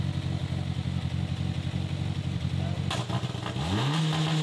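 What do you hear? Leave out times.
Mitsubishi Lancer Evolution X rally car's turbocharged four-cylinder engine idling at the stage start.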